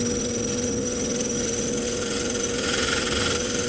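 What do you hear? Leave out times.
Drill press running steadily as a carbide-tipped glass drill bit grinds through a hardened steel file, lubricated with oil.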